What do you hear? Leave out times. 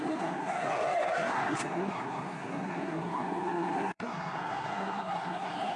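Engines of Japanese banger race cars running and revving as they race.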